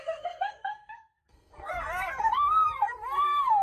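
A Siberian husky's short, choppy vocalising in the first second or so, then, after a brief silence, another dog howling in long, wavering notes that rise and fall in pitch.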